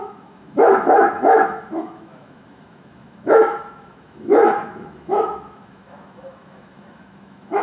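A dog barking off and on: three quick barks about a second in, then single barks spaced a second or so apart, the last near the end.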